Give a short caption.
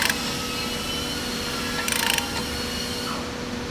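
Socket ratchet clicking in repeated strokes as a three-jaw bearing puller's centre screw is turned on a tank differential shaft.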